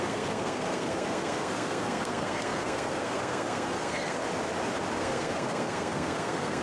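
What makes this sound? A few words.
ocean surf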